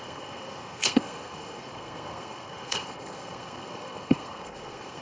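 Computer mouse clicks over near silence: a quick double click about a second in, then single clicks near three seconds and just past four seconds.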